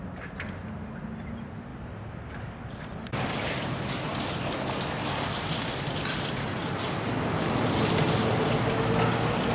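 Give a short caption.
Sheets of thin canal ice crackling and crunching against the steel hull of a laden motor barge as it breaks through, over the low steady hum of the barge's engine.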